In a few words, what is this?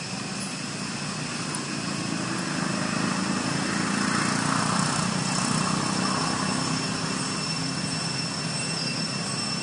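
engine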